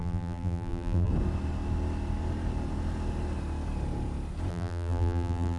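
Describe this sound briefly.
Motor scooter engine running while being ridden.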